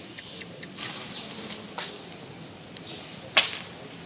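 A single sharp snap about three and a half seconds in, with a softer click near the two-second mark, over faint outdoor ambience with a few brief high chirps.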